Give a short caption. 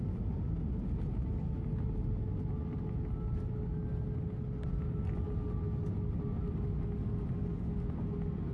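Airbus A320 cabin noise while taxiing after landing: the jet engines' steady hum with a low rumble from the wheels rolling on the taxiway.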